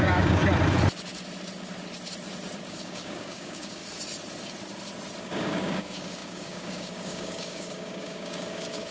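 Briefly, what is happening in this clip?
Compressed air hissing steadily from an air blow gun as it blows dust out of a truck's air-conditioning cabin filter.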